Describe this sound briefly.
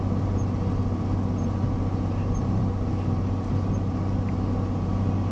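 John Deere tractor's diesel engine running steadily at field speed, a constant low drone that does not change.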